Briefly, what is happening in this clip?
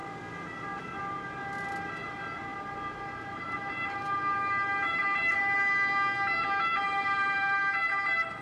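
Several ambulance two-tone sirens sounding together in a convoy, each stepping back and forth between two fixed notes so that the pitches overlap.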